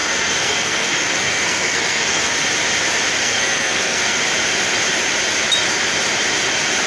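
A motor-driven valve lapping machine running steadily as it laps a valve into its seat in a cylinder head. The noise is loud and even, with no clear pitch, and there is one small click about five seconds in.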